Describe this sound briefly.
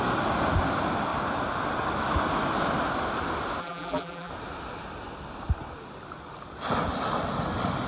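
Atlantic surf breaking on a sandy beach, with the rush of foam washing up the sand. It comes in three surges.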